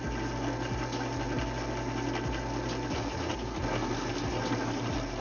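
Drill press running steadily, a constant motor hum with a faint whine.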